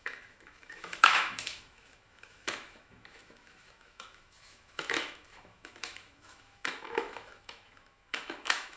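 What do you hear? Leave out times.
Handling noise from small objects being picked up and put down.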